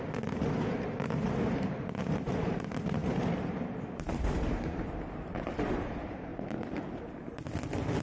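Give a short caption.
Daytime aerial fireworks bursting in a dense, rapid barrage of bangs and crackles that runs almost without a break.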